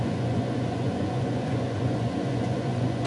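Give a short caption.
A steady low motor hum with a constant hiss over it, unchanging throughout, with a few faint ticks of a spatula stirring a stir-fry in a wok.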